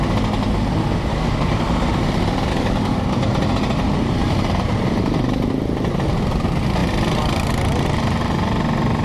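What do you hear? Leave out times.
Two-stroke Vespa scooter engine running steadily under the rider, mixed with the engines of the other motorcycles around it in heavy traffic.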